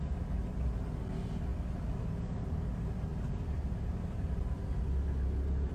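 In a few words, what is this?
ATV engine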